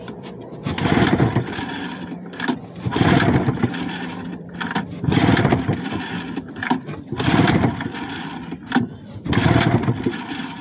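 Old outboard motor being pull-started: about five cranking pulls on the recoil starter cord, roughly two seconds apart, and the engine does not catch. Its plugs are dry, which the owner takes as fuel not getting through.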